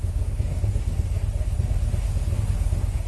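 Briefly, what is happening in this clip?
Touring motorcycle's engine running steadily at low revs, an even low beat with no revving.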